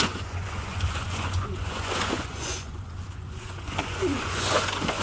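Rummaging through dumpster contents: things rustled and knocked about, with a few sharp clicks, over a steady low rumble.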